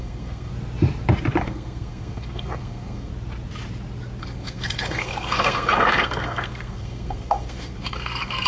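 A few sharp clicks as a knife slices strawberries, then iced coffee poured from a bottle into a glass mug over ice for about two seconds. A clink and a short ringing from the glass follow, over a low steady hum.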